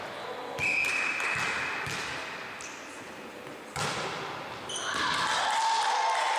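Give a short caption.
Volleyball in an echoing sports hall.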